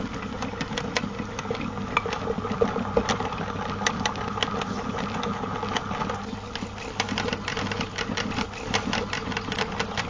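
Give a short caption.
Electric meat grinder running steadily while its auger crushes bars of soap and forces them through the cutting plate, a constant motor hum with dense crackling and clicking from the soap breaking up.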